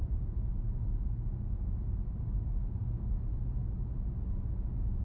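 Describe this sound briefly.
Car driving at highway speed: steady, even road and tyre rumble with engine noise, and a faint steady whine above it.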